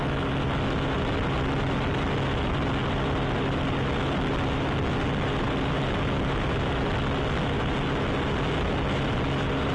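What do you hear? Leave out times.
Motorcycle engine running at a steady speed, a constant drone under heavy wind and road rush.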